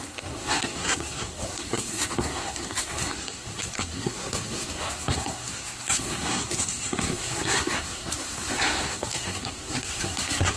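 Irregular taps, clicks and rustles of hands handling and opening a cardboard box, with sharper knocks near the end.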